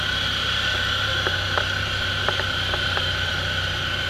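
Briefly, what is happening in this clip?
Polaris Sportsman ATV engine running as the quad drives a rocky trail, with a steady high whine over the engine hum and scattered clicks and knocks from the ride over rock.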